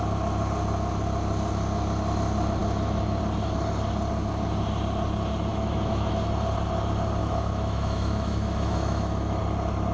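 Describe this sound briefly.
Mud Buddy Sport V 44 hp surface-drive mud motor running steadily at speed, driving a jon boat across open water.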